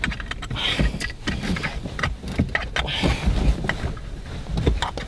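Clothing rustling and scattered clicks and knocks as a passenger shifts about and fumbles in a car's back seat, with a few low thumps.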